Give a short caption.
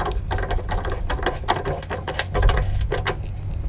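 Irregular clicks, knocks and clinks of plastic and metal parts being handled as a car's air intake duct and air box are fitted back in the engine bay, with a few sharper knocks standing out.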